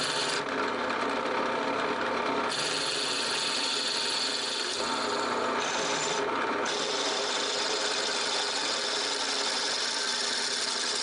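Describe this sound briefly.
A powered twist drill boring out the steam hole in a cast iron engine cylinder casting, enlarging it with a bigger bit.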